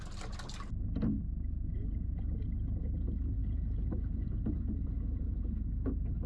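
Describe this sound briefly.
Engine running steadily under a rushing wind-and-water noise, in several short clips joined by abrupt cuts.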